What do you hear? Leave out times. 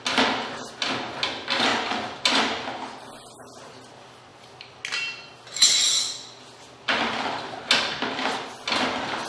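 Sewer inspection camera's push cable being fed by hand down a drain line.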